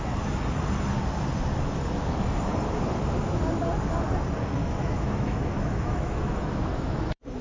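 Steady aircraft engine noise on an airport apron, with a faint high whine over the low roar. It breaks off abruptly near the end.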